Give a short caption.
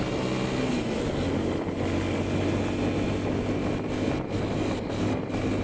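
Beker Cross 150cc motorcycle's single-cylinder engine running under way, heard from the saddle over a steady hiss.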